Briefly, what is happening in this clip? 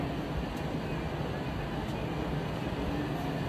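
Wildebeest herd stampeding through a shallow river: a steady rumble of many hooves and splashing water, with a few short, low calls in it.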